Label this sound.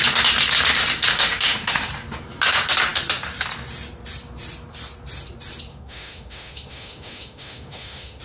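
spray paint can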